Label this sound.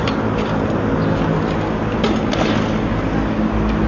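skateboard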